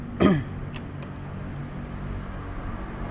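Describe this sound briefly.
A motor running steadily in the background with a low hum.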